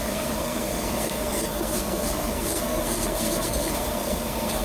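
Pencil lead scratching faintly on paper in short repeated strokes, over a faint steady hum.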